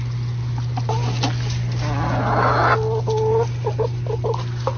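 Backyard hens clucking in short repeated calls, heaviest about three seconds in, with a brief rustling noise just before and a steady low hum underneath.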